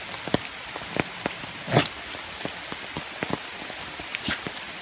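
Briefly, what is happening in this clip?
A dog digging in soft, damp soil: irregular scrapes and patters of earth over a steady hiss.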